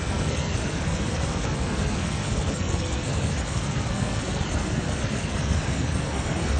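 Flash-flood water rushing through a street as a fast, muddy torrent, making a loud, steady rushing noise heaviest in the low end, without letup.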